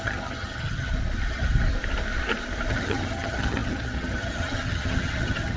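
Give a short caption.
Trek Roscoe 6 mountain bike ridden over a rough dirt and stone track: tyres crunching on the ground, with small clicks and rattles from the bike. Wind buffets the camera microphone in a low, uneven rumble.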